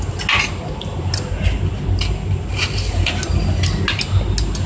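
A few faint scattered clicks and light taps of a kitchen knife and cut apple wedges on a steel plate, the clearest click about half a second in.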